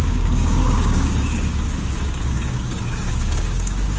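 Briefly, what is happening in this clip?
Washer fluid pouring in a stream from a plastic bucket into a Jeep's plastic windshield washer reservoir, over a steady low rumble.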